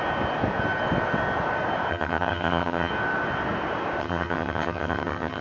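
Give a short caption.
Boeing 767-300 freighter's twin jet engines on the landing rollout, moving away.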